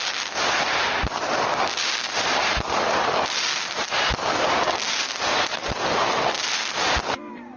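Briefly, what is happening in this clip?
Aerial consumer fireworks firing and bursting.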